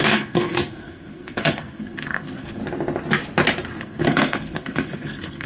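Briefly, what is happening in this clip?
Clicks and taps of a small skincare jar being worked at in a tight packaging insert, coming irregularly in small clusters.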